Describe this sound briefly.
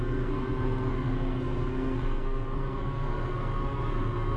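Ship's deck crane machinery running steadily.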